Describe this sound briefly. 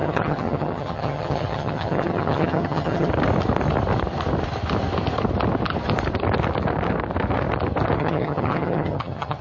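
Wind buffeting the microphone over a moving vehicle's running engine.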